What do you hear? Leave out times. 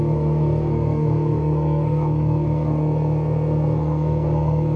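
Outboard motor pushing a small aluminum fishing boat at steady running speed: a constant engine drone that holds its pitch throughout.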